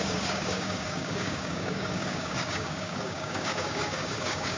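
Pressure washer spraying a jet of water against a car's side panel and wheel: a steady hiss of spray, surging briefly a few times, over the washer's running motor.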